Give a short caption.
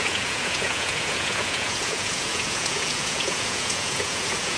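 Steady rain falling on leaves and gravel: a continuous hiss flecked with small drop ticks.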